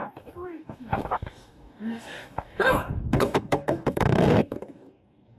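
A person's voice in short exclamations and a rising yelp about two and a half seconds in, mixed with loud knocks and rubbing from a phone being handled; it drops to quiet shortly before the end.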